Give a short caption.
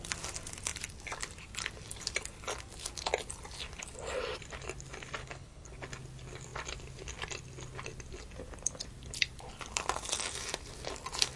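Close-miked eating of cheesy pizza: bites into the crust and ongoing chewing.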